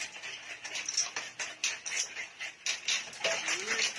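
Hands scrubbing a wet, soapy Doberman puppy's coat, with many small clicks and a patter of dripping and splashing water on a tiled floor. A short rising-then-falling call comes about three and a half seconds in.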